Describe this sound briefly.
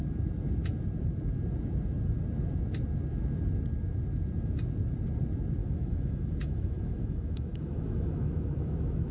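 Airbus A320 passenger-cabin noise in flight: the steady low roar of the jet engines and the airflow over the fuselage, with a faint steady high whine. A few faint, sharp clicks are scattered through it.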